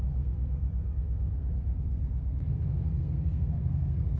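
Steady low rumble of a moving passenger train heard inside the carriage. There is a click about halfway through, after which the rumble is a little stronger.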